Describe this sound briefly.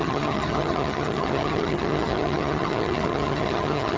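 Gear hobbing machine running, its hob cutting helical teeth into a metal gear blank.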